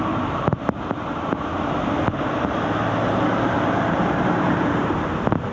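Garbage truck engine running as the truck drives through deep floodwater, with water rushing and splashing around its wheels. A few sharp knocks cut through.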